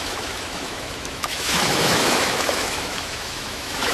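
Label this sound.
soundscape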